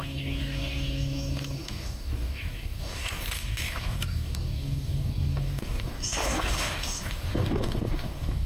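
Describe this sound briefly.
Open-air ambience from a bass boat on a lake: a steady low rumble.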